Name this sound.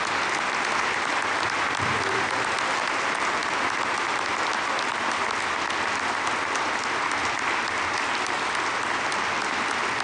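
audience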